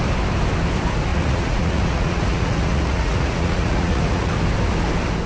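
Calm outdoor ambience: a faint steady hiss with high-pitched, pulsing insect chirring near the top of the range, fading out at the end.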